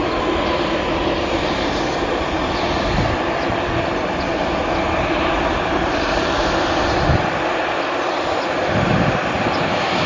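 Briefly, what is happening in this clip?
Bombardier CRJ1000 regional jet's rear-mounted turbofan engines running at taxi power, a steady jet whine over a low rumble.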